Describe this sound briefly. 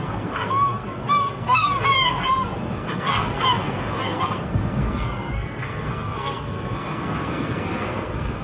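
Birds calling in short, arched calls.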